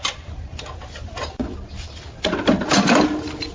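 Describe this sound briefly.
Scattered clinks, knocks and scraping of metal hand tools and compressor fittings being loosened and handled, with quiet stretches between.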